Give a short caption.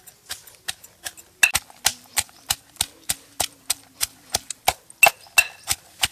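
Stone pestle pounding garlic and red chilies in a stone mortar: a steady run of sharp knocks.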